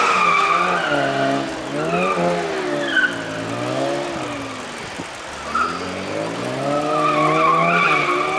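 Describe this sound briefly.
Classic Mini's A-series four-cylinder engine revving up and down again and again under hard acceleration and lifting, with tyres squealing through tight turns.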